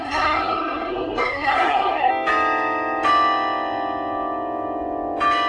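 Tower bells ringing a slow sequence of about seven strikes at different pitches, the tones overlapping and ringing on between strikes.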